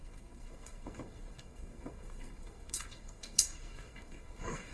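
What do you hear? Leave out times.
Scattered mealtime clinks and clicks of metal serving tongs and forks against plates, with wet chewing and lip-smacking sounds of people eating hot wings.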